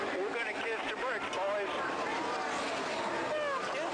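Stock car V8 engines running on the track, mixed with several excited voices shouting over one another as the pit crew celebrates the win.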